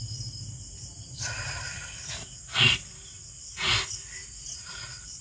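Crickets chirping steadily at night. About two and a half and three and a half seconds in come two short, louder breathy sounds, with a few fainter ones after.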